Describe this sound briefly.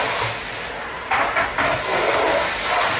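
Vacuum cleaner running, its rushing noise swelling and fading.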